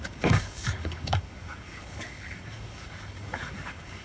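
Paper sticker pads handled on a tabletop: a sharp paper slap or rustle about half a second in, two lighter rustles just after, then only faint paper ticks as the sheets are shuffled.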